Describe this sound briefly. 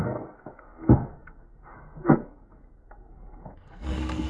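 A car tyre rolling over a net bag of detergent pods and crushing them.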